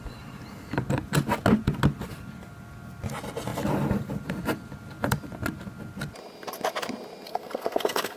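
Acrylic layers of a Raspberry Pi case being handled and set in place: a quick cluster of sharp plastic clicks about a second in, then scattered lighter taps and soft scraping.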